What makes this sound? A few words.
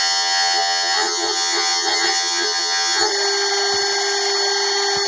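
CNC router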